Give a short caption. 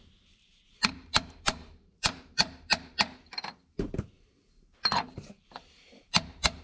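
Hammer striking a large steel socket used as a seal driver, knocking a new PTO seal into the transmission housing.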